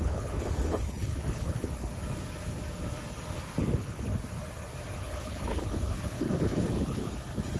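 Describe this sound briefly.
Boeing C-17 Globemaster III's four turbofan engines running on the ground: a steady, loud jet rumble with a faint whine, mixed with wind buffeting the microphone.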